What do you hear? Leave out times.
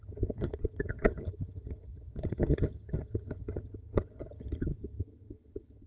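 Muffled underwater noise picked up by the submerged camera.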